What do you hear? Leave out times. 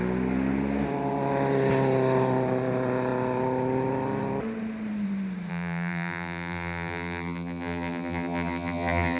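Sport motorcycles riding through a hairpin bend one after another, their engines revving up with the pitch climbing and dropping back again and again as they accelerate and change gear.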